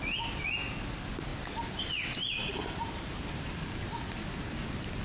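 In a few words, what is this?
bird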